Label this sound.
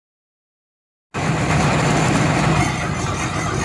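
bus engine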